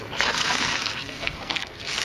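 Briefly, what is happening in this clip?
Scoop load of sand and gravel being sifted in water.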